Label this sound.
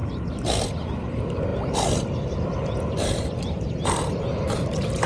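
dog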